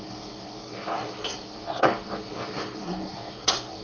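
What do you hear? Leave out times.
A few sharp clicks and light knocks as a hand tool and small parts of an electrical plug are handled on a tabletop, over a faint steady hum.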